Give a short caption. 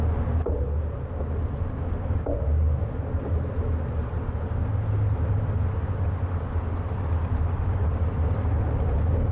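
Wind rumble on a bicycle-mounted GoPro's microphone while riding, with the hum of tyres rolling on asphalt.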